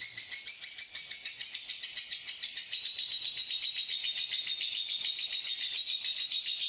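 Lovebird singing a long, unbroken chattering trill: a rapid string of shrill, high notes that never pauses.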